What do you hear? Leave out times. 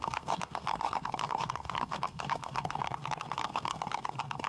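Hooves of two Icelandic horses striking bare ice at the tölt: a rapid, even clatter of sharp hoof clicks.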